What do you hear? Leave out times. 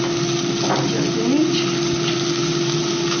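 Onion rings frying in oil in an aluminium saucepan, sizzling steadily as a wooden spoon stirs them, with a steady hum underneath.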